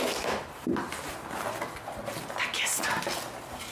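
A knife slicing through packing tape along a cardboard box's seam, with cardboard scraping and rustling and a sharp snap a little under a second in as the tape or flap gives.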